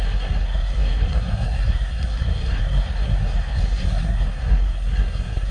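Steady, loud, low rumble of a vehicle on the move: road and engine noise mixed with wind buffeting on an onboard microphone.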